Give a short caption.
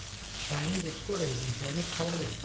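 Chow mein noodles stir-frying in a large metal wok: a steady sizzle, with a metal spatula scraping and clicking against the pan. A low, wavering voice-like tone comes and goes underneath.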